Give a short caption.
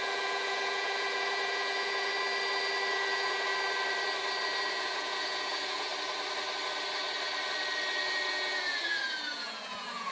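Milling machine's power table feed motor whining as it drives the table along during a dial-indicator sweep of an exhaust manifold flange.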